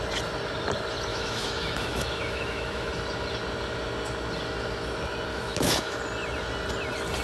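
Handling noise from a phone camera held against fabric and skin: a light bump about half a second in and a louder knock with rubbing about five and a half seconds in, over a steady low background hum.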